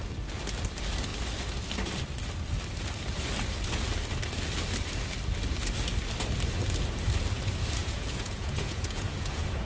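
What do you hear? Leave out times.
Heavy rain beating on a moving car's windshield and roof, with sharp hits scattered throughout, over the steady low rumble of the car driving on a wet road.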